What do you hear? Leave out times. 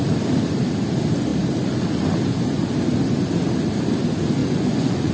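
Fast, turbulent river water churned white with foam, rushing past the bank in a steady, even low rush.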